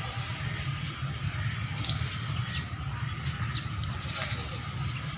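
Outdoor ambience: a steady high-pitched insect drone with short bird chirps now and then, over a low rumble.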